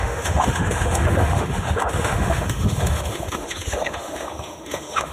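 A hooked perch splashing and thrashing at the water's surface as it is drawn in on the line, with water lapping and a steady low rumble of wind on the microphone.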